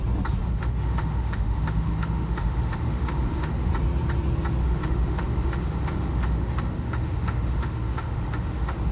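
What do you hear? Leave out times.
A semi truck's diesel engine rumbles low inside the cab as the truck rolls slowly. Over it the turn signal ticks steadily.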